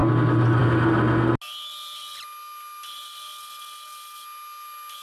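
Metal lathe running at about 220 rpm while a large twist drill in the tailstock cuts into the pulley blank: a steady machining drone with a low hum. About one and a half seconds in it cuts off abruptly and gives way to a quieter, thinner, higher hiss with a steady whine.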